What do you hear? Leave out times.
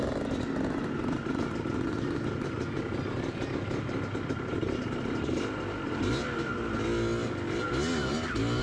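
Enduro dirt bike engines running on a trail ride, the pitch rising and falling as the riders open and close the throttle.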